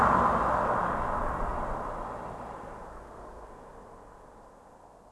Car pass by high speed 1
Car pass by at high speed